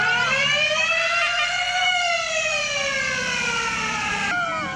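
Siren of a passing 1971 Volkswagen Type 2 bay-window ambulance, wailing in one long rise in pitch followed by a slow fall.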